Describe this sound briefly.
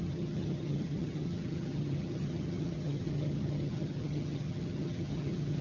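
Steady rumble inside a moving car's cabin in heavy rain: road and tyre noise on the wet road mixed with rain on the car.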